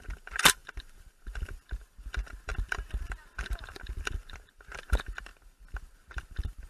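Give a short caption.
Mountain bike rattling and knocking over a rough dirt trail on a descent.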